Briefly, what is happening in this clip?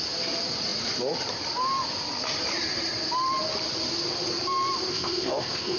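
Insects droning steadily at a high pitch.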